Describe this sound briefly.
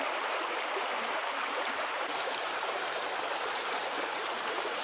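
Steady rushing hiss like running water, changing in tone abruptly a few times.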